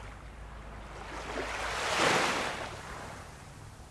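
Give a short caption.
Sea waves breaking in a steady surf wash, with three louder breakers swelling and fading in turn.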